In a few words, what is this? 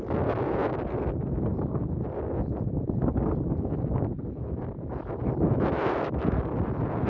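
wind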